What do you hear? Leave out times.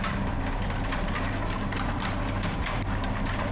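A whisk stirring milk in a stainless steel Instant Pot insert: irregular clicking and scraping of the whisk against the pot.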